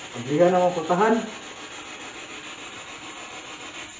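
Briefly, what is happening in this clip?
P-SB7 Spirit Box sweeping through radio stations.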